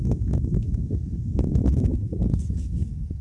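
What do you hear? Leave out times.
Wind buffeting and handling noise on a handheld phone microphone: a loud, uneven low rumble with many small irregular crackles and knocks.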